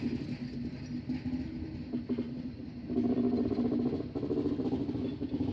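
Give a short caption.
Railway coaches of a measurement train rolling past close by: a steady rumble of steel wheels on the rails, with a constant hum and scattered clicks.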